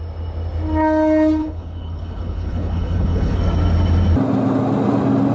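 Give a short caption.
Train horns sounded in several groups of short blasts, alternating high and low notes, from passing British trains including Class 66 diesel freight locomotives. Between the horn groups runs the low rumble of a diesel engine, rising before the locomotive's horn sounds.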